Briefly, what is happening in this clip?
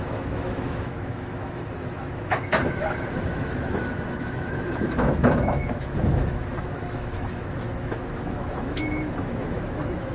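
Inside a Toden Arakawa Line streetcar: a steady hum from the car.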